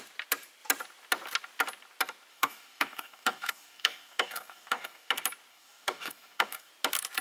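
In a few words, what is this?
knife on bamboo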